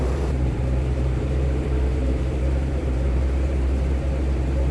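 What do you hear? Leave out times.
Wheat threshing machine running with a steady, loud low drone.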